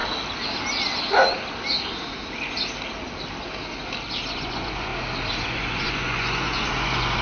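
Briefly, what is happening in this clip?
Outdoor ambience at a rooftop stork nest: faint small-bird chirps over a steady background noise.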